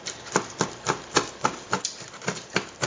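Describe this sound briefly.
Knife sawing through the crisp crust of a thick Sicilian pizza.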